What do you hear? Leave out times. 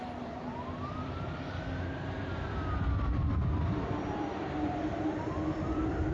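Fire department water tender's wail siren rising and falling slowly.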